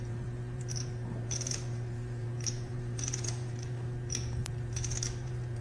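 Poker chips clicking together as a player handles them at the table, in short, irregular clacks with one sharper click about three-quarters of the way through. A steady low electrical hum runs underneath.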